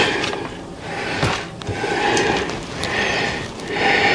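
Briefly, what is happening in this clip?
A man breathing heavily from effort as he pulls and stretches a stiff airless tire onto a small rim.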